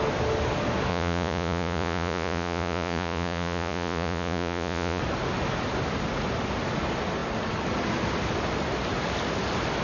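Steady rushing of churning, turbulent creek water, the creek forced to flow backwards by a tsunami surge.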